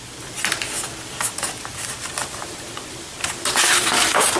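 Light taps and clicks of long fingernails on the paper of a spiral-bound sketchbook, then, about three and a half seconds in, a louder rustle as a page is lifted and turned.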